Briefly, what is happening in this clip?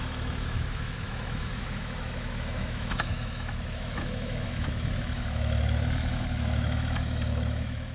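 Kubota KX040-4 mini excavator's diesel engine running while the machine carries and positions roof trusses on its forks.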